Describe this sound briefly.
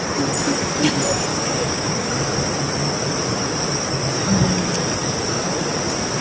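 Steady, high-pitched insect chorus droning without a break, with a few short high chirps scattered through it.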